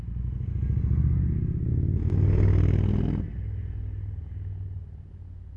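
Victory Cross Country's V-twin through an aftermarket exhaust, accelerating hard past and away. The pulsing exhaust note builds to a loud peak about two and a half seconds in, drops suddenly, then fades as the bike rides off.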